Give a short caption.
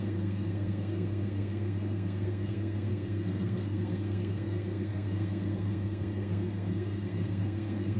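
Old electric washing machine running, its motor giving a steady low hum that does not change.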